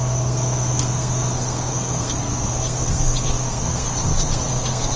Soundscapes > Urban
AMBSea-Summer The quiet distant shore of Lake Shelby, distant traffic, AC hum, 630AM QCF Gulf Shores Alabama Zoom H3VR
The far side, north shore of Lake Shelby, Gulf Shores, Alabama, 6:30AM - distant traffic, wind, jumping fish, crickets, frogs, AC hum from nearby cabins.
jumping-fish, field-recording, nature, summer, birds, distant-traffic, lake, morning